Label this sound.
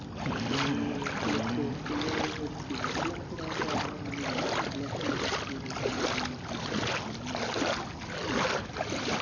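boat splashing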